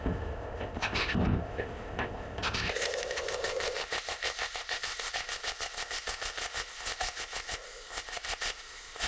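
Hand plane taking quick, even strokes along a thin wooden inlay strip, about four strokes a second, starting about two and a half seconds in and stopping near the end. A few knocks from handling the work come before it.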